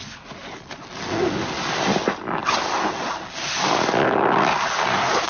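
A soaked kitchen sponge squeezed and kneaded by gloved hands in thick dish-soap foam: wet squelching and the fizz of bubbles, building up and loudest about three and a half to four and a half seconds in.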